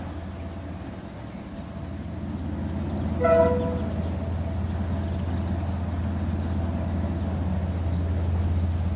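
DL-class diesel-electric locomotive hauling a train, its low engine rumble growing louder. About three seconds in, its horn gives one short toot.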